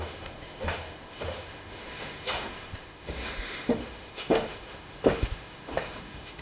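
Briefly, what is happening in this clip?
Handling noise from a handheld camera being carried around a small room: scattered soft knocks and clicks.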